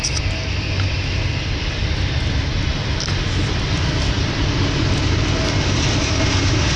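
Approaching diesel train locomotive, a low engine rumble growing steadily louder as it nears.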